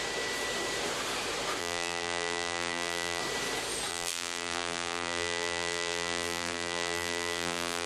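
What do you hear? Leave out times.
Automatic open-mouth bagging machine running.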